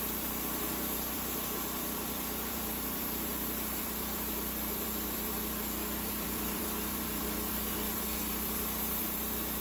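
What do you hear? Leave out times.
Homemade band sawmill running steadily under load, its small gasoline engine driving the band blade as it cuts through a 36-inch live oak log, with a high hiss over the engine note.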